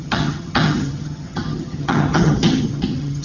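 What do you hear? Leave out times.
Chalk tapping and scraping on a blackboard as a circuit diagram is drawn.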